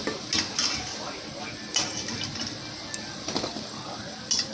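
Metal slotted spoon clinking and tapping against the side of a metal kadhai, a string of sharp, irregular clicks as fried balushahi are lifted out of the oil and drained.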